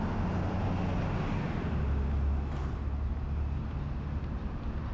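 Road traffic noise with the low rumble of a vehicle engine passing close by, heaviest about two seconds in.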